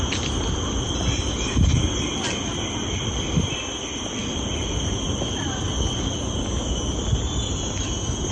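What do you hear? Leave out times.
Steady high-pitched insect chorus of tropical forest, several constant pitches layered together, over a low rumble, with a few soft thumps early on.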